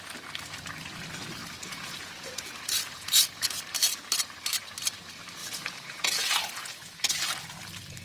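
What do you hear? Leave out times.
Irregular scrapes and clinks of a metal utensil against a cooking pot as a stew is stirred, over a steady rush.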